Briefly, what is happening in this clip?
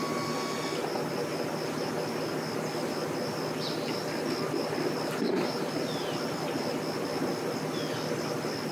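Steady outdoor ambience.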